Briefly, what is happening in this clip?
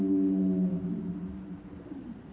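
Film soundtrack: a swelling wash of hissing noise.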